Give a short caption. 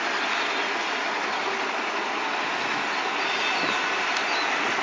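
Steady rushing of distant road traffic, slowly growing louder.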